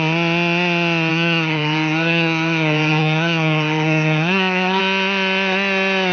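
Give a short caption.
Husqvarna 572 XP two-stroke chainsaw running hard, cutting through a large ash log.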